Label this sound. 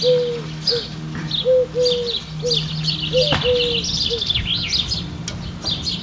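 birds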